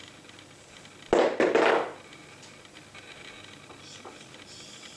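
A sudden knock followed by a brief crackling rustle lasting under a second: clear plastic wrap stretched across a doorway being bumped and crinkled by a Samoyed dog.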